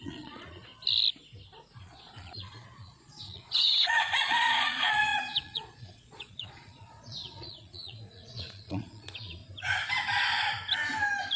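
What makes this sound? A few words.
chicken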